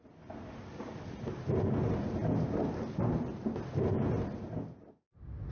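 Rain with rolling thunder: three loud peals about a second and a half apart over the steady rain, dying away shortly before the end.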